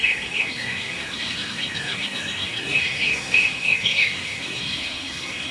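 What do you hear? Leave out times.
Several songbirds singing at once: a dense chorus of rapid chirps and trills that runs on with only brief lulls.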